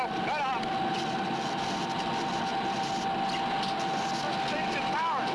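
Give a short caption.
Jet engine noise of a B-52 bomber in flight, loud and continuous.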